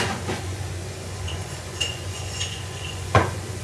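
Small metal spoon clinking against a dish or container about five times, each clink ringing briefly; the loudest come right at the start and just before the end.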